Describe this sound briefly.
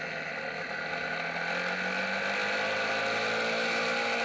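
Mini racing motorcycle engine heard from onboard, running at moderate, fairly even revs on a slow lap.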